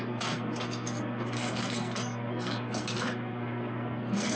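Metal hand tools clinking and rattling as they are picked through, in irregular clusters of light metallic clicks, over a steady low hum.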